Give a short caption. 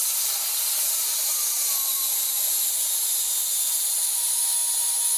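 Philips Walita food processor motor running steadily with a high whine while it chops cooked cassava into a mash.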